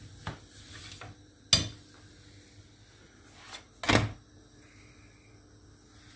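Kitchen handling knocks: a sharp tap about one and a half seconds in, then a louder clunk about four seconds in as a frying pan is set down on the gas hob's metal grate.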